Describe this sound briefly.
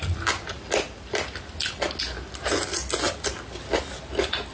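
Close-miked eating of braised pork ribs: biting and chewing, with frequent sharp clicks of chopsticks against the bowl, over a faint low hum.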